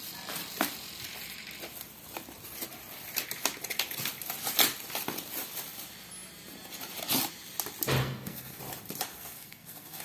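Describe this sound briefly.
Packing tape and corrugated cardboard being cut with a box cutter and torn open by hand: scraping cuts, crackling tape and tearing cardboard.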